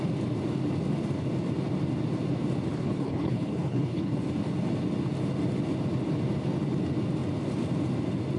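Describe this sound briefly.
Steady engine and airflow noise of a Boeing 757 in flight on its descent, heard inside the passenger cabin: an even, unbroken rumble with faint steady tones above it.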